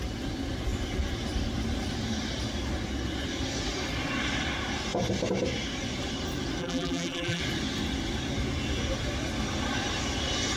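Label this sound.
airplane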